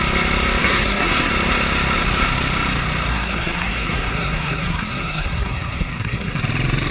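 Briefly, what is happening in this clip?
A motor vehicle running steadily.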